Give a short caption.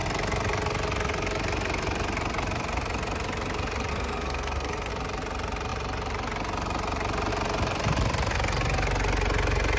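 Toyota Land Cruiser Prado KZJ95's 1KZ-TE 3.0-litre four-cylinder turbo-diesel idling steadily, heard close up with the hood open.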